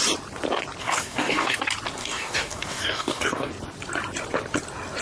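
Close-miked eating sounds: wet chewing and slurping of enoki mushrooms, a quick, uneven run of mouth smacks and clicks, with bites taken off a skewer later on.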